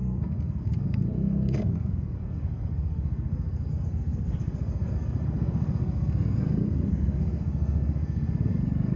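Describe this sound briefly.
Steady low rumble with a rapid flutter, typical of wind buffeting a small action camera's microphone.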